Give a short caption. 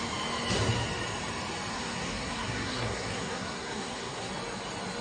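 Can body side seam welding machine for 5-litre cans running with a steady mechanical din.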